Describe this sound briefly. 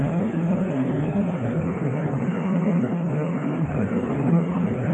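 Steady rushing noise with a low hum from a paint spray booth's ventilation running.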